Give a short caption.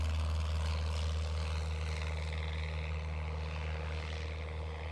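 Cessna 150F's four-cylinder Continental O-200 engine and propeller at full takeoff power as the plane rolls past and lifts off.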